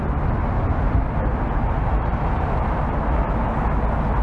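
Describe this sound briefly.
Steady city street noise, with a continuous low rumble of traffic.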